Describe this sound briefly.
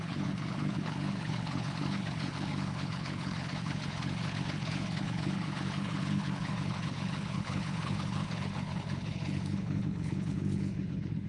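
Mitsubishi Lancer Evolution VI rally car's turbocharged 4G63 four-cylinder engine idling steadily.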